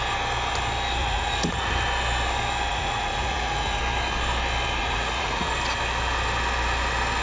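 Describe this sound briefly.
Wagner electric heat gun running steadily, its fan blowing hot air with a steady whine, while it heats the screen adhesive. A few faint ticks.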